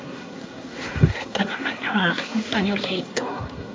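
A person speaking in a hushed, whispered voice for about two seconds, beginning just after a soft thump about a second in.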